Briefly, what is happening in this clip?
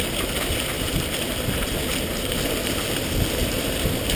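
Mountain bike riding fast down a dirt forest trail.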